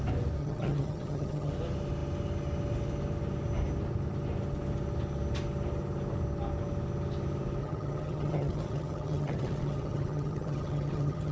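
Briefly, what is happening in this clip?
Mizuma Railway 1000 series electric train standing still, its onboard equipment giving a steady low hum with a few light clicks.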